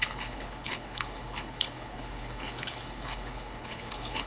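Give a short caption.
A person chewing chop steak: soft wet chewing with scattered short mouth clicks, over a faint steady electrical hum.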